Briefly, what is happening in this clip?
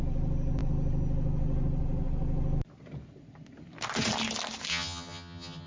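A car engine running low and steady.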